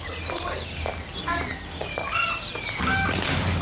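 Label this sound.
bird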